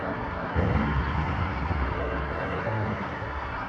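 Steady outdoor rumble and hiss, with a low swell about a second in.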